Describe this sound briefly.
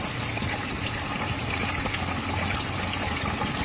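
Water trickling and splashing steadily into a garden goldfish pond, a continuous even rush.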